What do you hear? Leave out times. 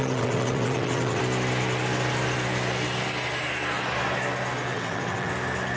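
High-horsepower drag race car engines running steadily at the starting line.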